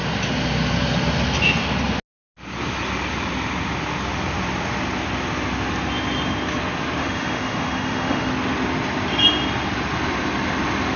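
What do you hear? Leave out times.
Komatsu crawler excavator's diesel engine running steadily as it works, a constant low hum.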